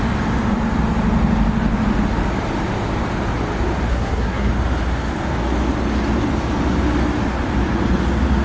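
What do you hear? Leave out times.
Road traffic passing on a busy multi-lane road.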